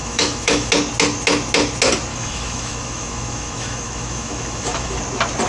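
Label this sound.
hammer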